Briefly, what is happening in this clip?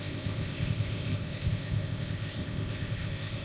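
Laser cutting machine running while it cuts acrylic plate letters: a steady mechanical hum with a constant mid-pitched tone, from its fans and air pump.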